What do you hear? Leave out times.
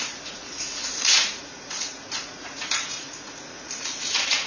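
A wrapped mint crinkling and clicking as a cat bats it about on a laminate floor.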